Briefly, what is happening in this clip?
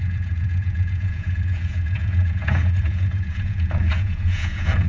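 Boat motor running at a steady low throttle with a low, even drone.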